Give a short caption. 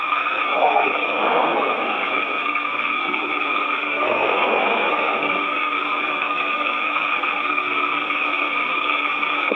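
Steady hiss with several constant hum-like tones from an open, band-limited broadcast audio line.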